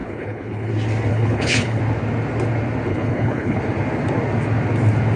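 Electric heat gun running: a steady blowing noise from its fan motor with a low hum.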